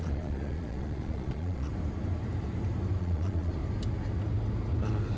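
Steady low rumble of road and engine noise inside a moving car's cabin, with a single short click about four seconds in.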